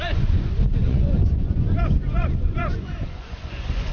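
Wind buffeting the microphone in a steady low rumble, with a few short shouts from players on the pitch, one near the start and a cluster about two seconds in.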